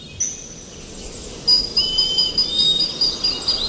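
Birds singing and chirping: thin high whistled notes and short chirps over a faint steady background hiss, louder from about one and a half seconds in.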